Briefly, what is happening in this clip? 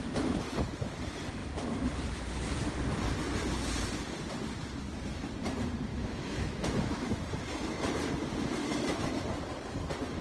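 BNSF intermodal freight train, double-stack container and trailer cars, rolling past close by: a loud, steady rumble of steel wheels on rail, with repeated clatter and knocks as the wheels cross rail joints.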